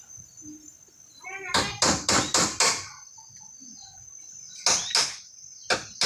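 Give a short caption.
Hammer blows on bamboo poles.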